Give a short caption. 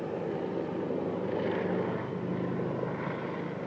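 A steady mechanical drone, like engines or machinery running.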